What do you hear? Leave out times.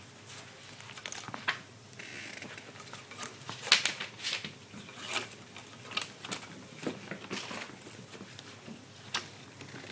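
A puppy chewing and tugging at soft toys and shifting in its bed.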